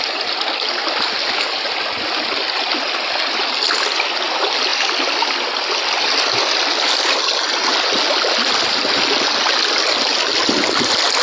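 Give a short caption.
Shallow rocky stream rushing and splashing over stones in a steady rush of water.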